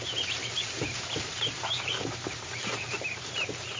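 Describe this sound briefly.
A group of ducklings peeping continuously, many short high chirps overlapping, with scattered soft taps and clicks among them.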